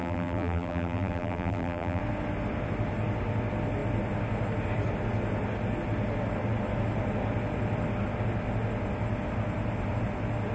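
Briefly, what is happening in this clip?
Steady industrial machinery drone: a low hum with a few fainter steady tones over an even rushing noise.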